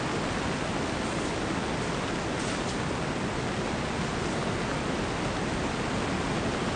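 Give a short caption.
Heavy rain pouring down in a dense, steady hiss.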